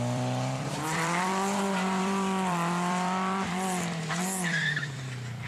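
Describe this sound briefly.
Rally car engines revving hard, rising and falling through gear changes and braking, with tyre squeal as the cars slide through tarmac corners.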